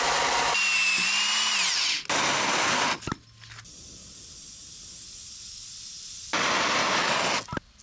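An electric belt sander runs while a piece of cow horn is ground on it, its whine shifting in pitch under the load. Then a MAP gas hand torch hisses, in two loud spells with a softer steady hiss between, each loud spell cutting off sharply.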